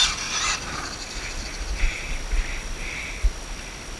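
Brushless electric motor of an RC car (Traxxas Slash VXL) whining and rising sharply in pitch as it speeds up near the start, followed by fainter spells of whine, over a low rumble of wind on the microphone.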